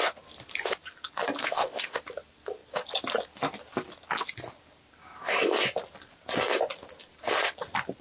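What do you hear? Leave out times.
Close-miked chewing of kimchi and egg rice, with many small crisp crunches from the kimchi and a few louder bursts of eating noise.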